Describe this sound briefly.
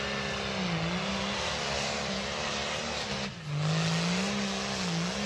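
Pulling tractor's diesel engine running flat out under load as it drags the weight sled, its pitch wavering and dipping a few times.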